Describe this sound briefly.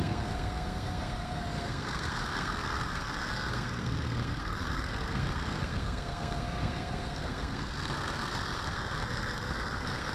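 Radio-controlled SR22 trainer plane in flight, heard from its onboard camera: steady wind rush over the microphone with the motor and propeller droning underneath. The drone's pitch drifts up and down a few times.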